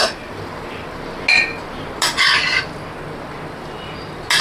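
Metal spatula clinking and scraping against a metal kadai and a glass bowl as tofu bhurji is scooped out and served. There are about six short, separate clinks, a few with a brief ring.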